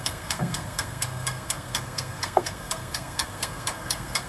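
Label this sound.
timer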